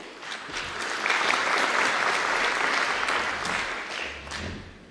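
An audience applauding, the clapping building over the first second, holding for a few seconds, then dying away near the end.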